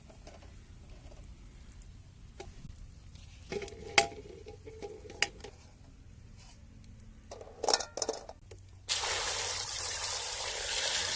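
Raw eggs knocking against each other and against a steel bowl as they are moved by hand: a few sharp clinks, some with a short metallic ring. About eight and a half seconds in, water starts pouring steadily into the metal pot of eggs.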